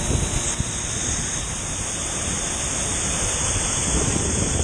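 Waterfall pouring and splashing close to the camera: a steady rushing of water with an irregular low rumble on the microphone.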